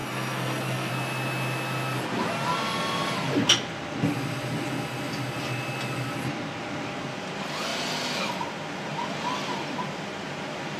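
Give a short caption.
Caliper Staccato laboratory automation robots running: servo and stepper motors whining at several steady pitches that start and stop.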